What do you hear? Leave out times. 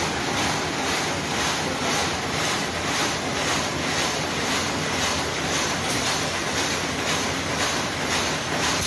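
LMW LV55 vertical machining center running, a steady mechanical whirr with a faint regular pulsing as its axes travel.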